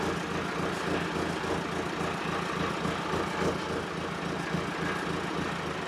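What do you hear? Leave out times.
Ferguson tractor's diesel engine running while its hydraulics slowly move the mounted vine-tying machine, with the hydraulic oil still cold.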